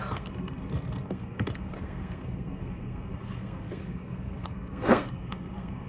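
A single short, sharp sniff through a nose stuffed up by allergies, about four and a half seconds in, over a steady low room hum.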